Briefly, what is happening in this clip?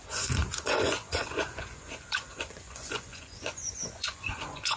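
A person peeling and eating a dekopon mandarin up close: the thick rind and pith tearing in many sharp little snaps, with chewing of the juicy segments in a few longer stretches.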